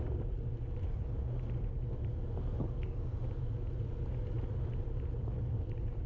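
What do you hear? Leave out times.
Wind buffeting the microphone of a handlebar-mounted camera on a moving bicycle: a loud, steady low rumble mixed with tyre hum on the road surface, broken by occasional small clicks and rattles from bumps.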